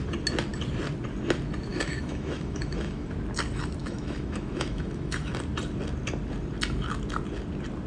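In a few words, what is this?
chewing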